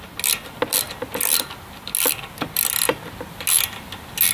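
Ratchet wrench clicking in short, irregular bursts while a 12 mm starter mounting bolt is being loosened.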